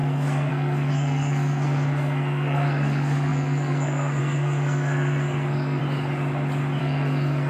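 A steady low mechanical hum with a noisy wash behind it, while small birds chirp repeatedly in the background.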